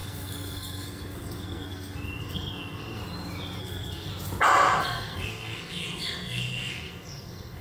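Puppy whining in a high, wavering pitch, then one loud, sharp bark about halfway through, trailing into softer whimpers.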